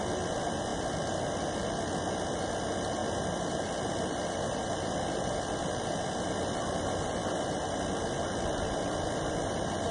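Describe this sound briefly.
Steady hiss-like noise with a low hum, unchanging throughout; no thunder claps.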